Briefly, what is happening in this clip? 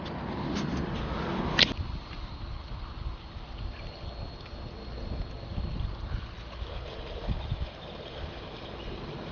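Wind buffeting the microphone as a low rumble.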